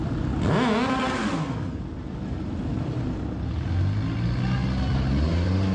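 A stunt motorcycle's engine revs up sharply and drops back about a second in. From about four seconds a car engine runs with a steady low drone that creeps slightly up in pitch, as the stunt car drives balanced on two wheels.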